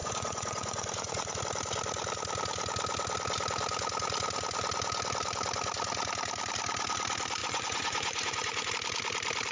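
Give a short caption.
Old stationary diesel engine running steadily with an even beat while it drives a tubewell pump by belt, with water gushing from the pump's outlet pipe.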